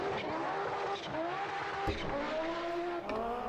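1980s Group B rally car engines running hard on a gravel stage, the engine note rising several times as they accelerate, with a sharp crack a little past halfway.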